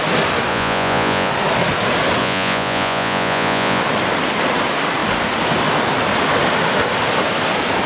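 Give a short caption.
Small sea waves breaking and washing up a sandy beach.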